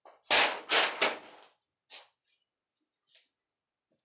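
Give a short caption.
A sword cutting through a paper grocery bag.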